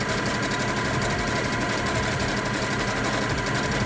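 Brother CS6000i computerized sewing machine running steadily at speed, stitching a seam, with a fast, even stitch rhythm.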